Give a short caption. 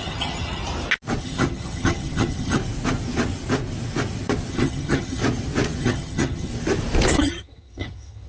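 Inkjet printer printing a page.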